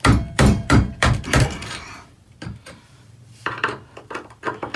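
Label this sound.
screwdriver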